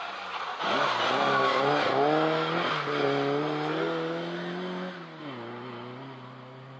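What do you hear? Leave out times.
Subaru rally car at full power on a stage.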